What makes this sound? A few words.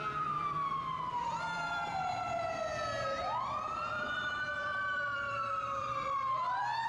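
fire truck siren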